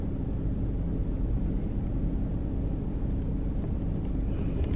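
Steady low rumble of a car heard from inside its cabin, with a couple of faint clicks near the end.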